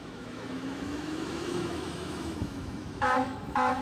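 Road traffic noise, then about three seconds in a vehicle horn sounds in three short, loud blasts.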